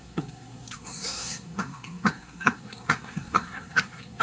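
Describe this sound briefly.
A small child chewing and biting a snack close to the microphone.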